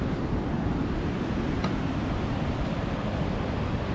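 Steady rushing noise with no pitch, even in level throughout.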